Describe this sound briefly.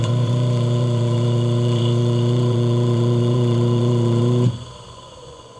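Rewound Electrolux washing-machine motor (1/4 hp, 127 V, capacitor-run) switched on for a test run.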